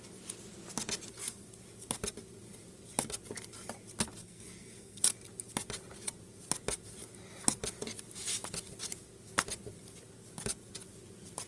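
Small plastic Lego piece bounced repeatedly on a wooden surface: short, sharp clicks at irregular spacing, roughly one or two a second, over a steady low hum.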